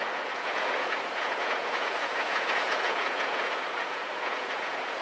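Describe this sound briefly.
Steady rushing noise of wind and choppy water, with faint irregular ticks.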